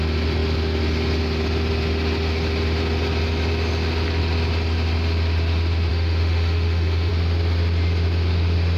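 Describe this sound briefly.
Minibus engine and road noise heard from inside the cabin while cruising on a highway: a steady low drone.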